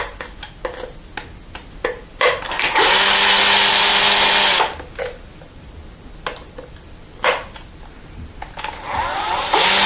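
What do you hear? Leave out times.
Cordless drill-driver backing out the two screws that hold a dishwasher circulation pump's housing together.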